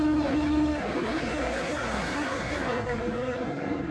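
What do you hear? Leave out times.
Cracker Box drag boat engines running flat out as the boats pass down the course.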